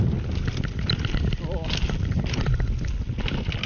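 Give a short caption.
Mountain bike ridden fast down a dirt trail: tyres running over dirt and roots, with frequent rattles and knocks from the chain and frame over bumps, over a steady rumble of wind on the microphone.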